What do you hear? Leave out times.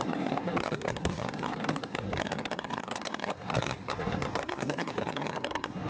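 A dense aerial fireworks barrage by Pirotecnia Valenciana: a continuous run of rapid crackling pops and bangs.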